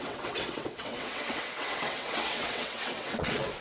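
Rustling and handling noise as a cardboard shipping box is picked up and moved, with a few light clicks early and a couple of heavier knocks about three and a half seconds in.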